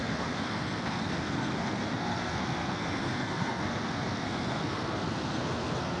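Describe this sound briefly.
Fast-flowing floodwater rushing in a torrent down a street, a steady, loud rush.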